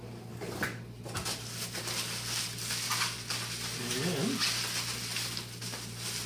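Plastic bubble wrap and a clear packing bag rustling and crinkling as they are handled and pulled apart, with a short wavering whine about four seconds in.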